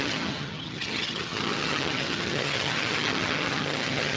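Monster truck engine running hard under throttle. It eases off briefly about half a second in, the pitch dropping, then revs back up and holds.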